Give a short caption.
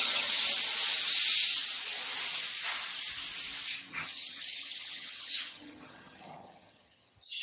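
Compressed air hissing steadily from a small gravity-feed paint spray gun as paint is sprayed onto a wall.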